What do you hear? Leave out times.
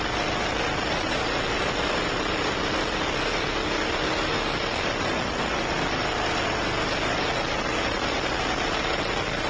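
A 9 hp kart engine running hard, heard up close from the kart itself, loud and continuous, its pitch rising and falling with the throttle through the corners and straights.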